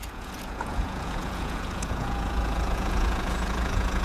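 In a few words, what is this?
crossing signal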